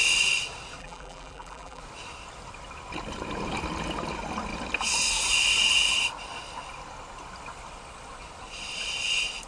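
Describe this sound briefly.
Scuba regulator breathing underwater.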